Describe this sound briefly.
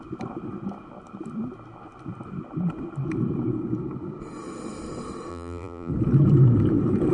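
Scuba diver breathing through a regulator underwater: a short hiss on each inhale.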